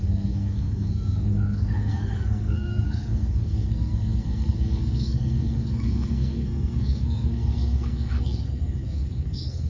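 A rooster crowing in the distance and small birds chirping over a steady low rumble.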